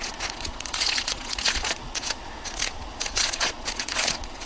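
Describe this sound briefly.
Packaging being handled and unwrapped, crinkling and crackling irregularly.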